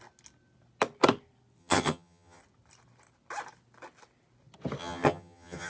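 Small makeup items being handled and packed into a makeup bag: a series of sharp clicks and knocks of plastic items set down and bumping together, with rustling between.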